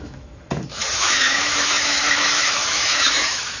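Electric pepper grinder running for about three seconds, a steady whirring grind, preceded by a couple of clicks.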